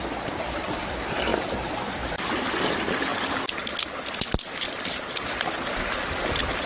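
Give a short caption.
A stream trickling steadily over rocks, with scattered sharp clicks and knocks.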